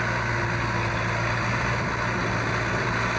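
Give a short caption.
Shibaura V52F tractor's 52-horsepower four-cylinder diesel engine running steadily under load as it pulls a rotary tiller through wet paddy soil.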